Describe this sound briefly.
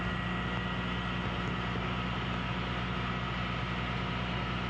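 Truck-mounted crane's engine running steadily.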